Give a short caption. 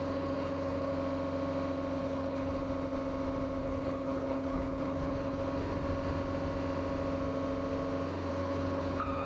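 John Deere 333G compact track loader's diesel engine running steadily.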